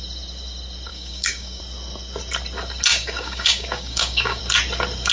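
Kitchen knife chopping octopus on a wooden cutting board: sharp taps about twice a second, starting about halfway through, over a low steady hum.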